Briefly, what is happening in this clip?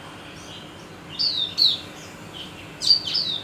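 White-eye (mata puteh) songbird singing in quick phrases of rapid, high, falling chirps.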